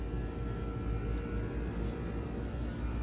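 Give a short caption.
Carrier two-stage commercial condensing unit running on first stage: compressor and condenser fan give a steady mechanical hum and rumble.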